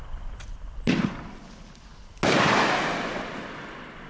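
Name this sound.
firework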